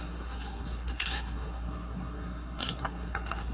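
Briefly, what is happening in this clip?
Hard plastic parts of an action figure and its clear display stand being handled: scattered small clicks and taps with brief scraping rubs as the stand's plastic arm is fitted into the motorcycle.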